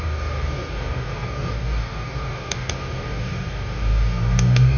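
Computer mouse clicks, in two quick pairs about three seconds in and again near the end, over a faint steady background hum.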